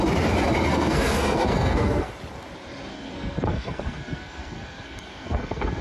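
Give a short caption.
A Class 150 Sprinter diesel multiple unit passing. The engine and the wheels on the rails grow louder to a peak.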